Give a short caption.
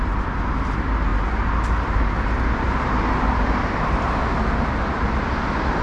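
Steady city street traffic: a continuous rumble of passing car engines and tyres.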